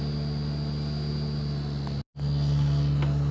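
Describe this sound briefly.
Micro USB mini fan's small motor running.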